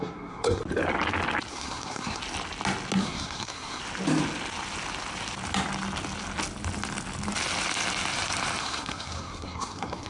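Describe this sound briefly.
Corn kernels sizzling as they stir-fry in a stainless steel pot, a spoon knocking against the pot now and then.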